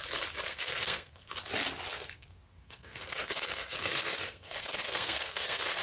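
Clear plastic packaging bag crinkling as it is handled and unwrapped, in irregular bursts with short lulls about one and two and a half seconds in.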